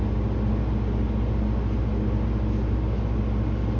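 Steady, even mechanical hum with a low drone, running unchanged throughout.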